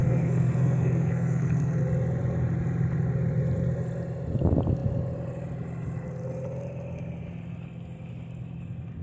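Small boat's outboard motor running steadily, with a single thump about four and a half seconds in; the engine sound eases off in the second half.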